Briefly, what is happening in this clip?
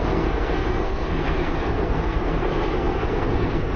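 Bell UH-1H Huey and AH-1 Cobra helicopters flying by in formation: the loud, steady beat of their two-bladed rotors over their turbine engines.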